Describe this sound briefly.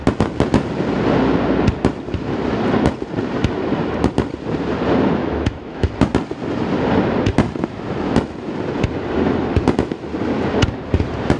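Fireworks display: a dense, continuous barrage of shells launching and bursting.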